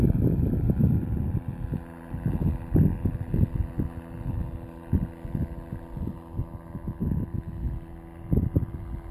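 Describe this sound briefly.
Distant paramotor engine droning steadily as the powered paraglider flies overhead.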